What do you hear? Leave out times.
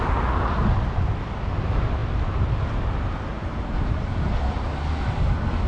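City street traffic passing under a steady low rumble.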